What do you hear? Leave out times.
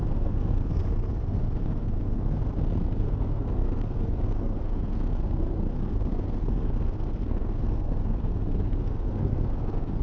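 Harley-Davidson Sport Glide's V-twin engine running steadily at highway cruising speed, a low even drone, with wind noise on the microphone.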